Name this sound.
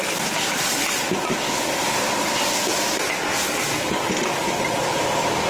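frying food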